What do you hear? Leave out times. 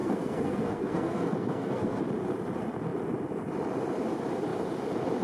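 Choppy North Sea surf breaking, heard as a steady rush of noise with wind buffeting the microphone.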